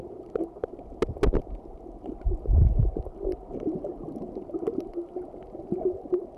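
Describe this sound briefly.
Muffled underwater sound from a camera held under water: a steady dull wash of water noise.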